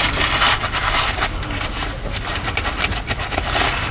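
Paper towel rustling and scrubbing in a run of short, irregular strokes as the gasket face of a generator's raw-water pump is wiped clean, over a faint steady low hum.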